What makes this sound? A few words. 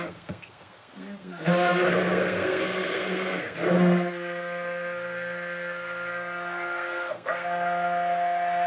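stick blender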